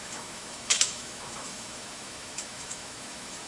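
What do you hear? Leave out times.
A few scattered laptop keystrokes against quiet room hiss.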